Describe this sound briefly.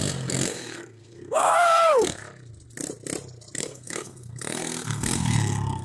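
Straight-piped 110cc Chinese pit bike's single-cylinder four-stroke engine being ridden.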